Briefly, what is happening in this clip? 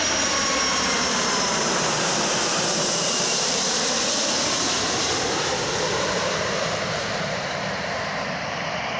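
Jet airliner passing low overhead on approach to land: a steady engine roar with a high whine that falls in pitch and a swooshing, phasing sweep as it goes over.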